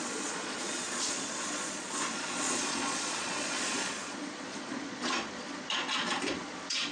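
Hand-cranked vertical sausage stuffer being turned to bleed the air out ahead of the meat: a steady faint whir from the crank and gearing, with a few sharp clicks near the end.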